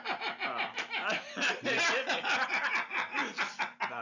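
Men laughing together at a pun, in quick repeated chuckling pulses that trail off near the end.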